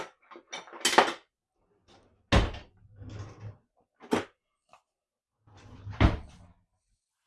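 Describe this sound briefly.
Kitchen cupboard doors and drawers knocking open and shut, about six separate knocks.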